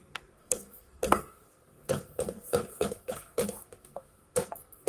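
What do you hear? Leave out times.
Wooden spatula stirring a thick tomato gravy in a kadhai.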